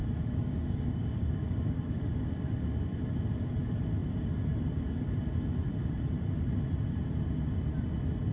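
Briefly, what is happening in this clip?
Steady in-cabin noise of an Airbus A350-900 climbing after takeoff: the low rumble of its Rolls-Royce Trent XWB engines and airflow over the fuselage, with a few faint steady whining tones above it.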